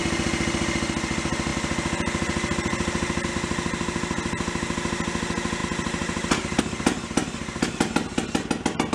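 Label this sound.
outboard motor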